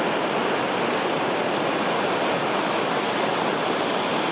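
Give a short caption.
Waterfall and whitewater cascades rushing steadily, a dense continuous roar of falling water.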